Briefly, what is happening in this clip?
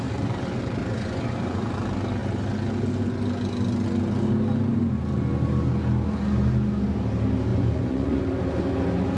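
Several go-kart engines running as the karts lap the circuit, their pitches rising and falling as the drivers accelerate and lift off.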